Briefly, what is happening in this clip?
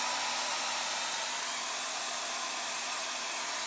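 Handheld hair dryer blowing steadily, a rush of air with a faint steady whine, its loudness shifting a little as it is aimed around.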